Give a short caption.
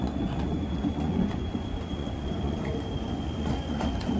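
Diesel locomotive and train running through a station.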